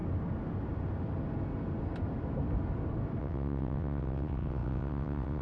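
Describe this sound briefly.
Steady road and engine noise inside a car's cabin moving at motorway speed, mostly low rumble from tyres on asphalt.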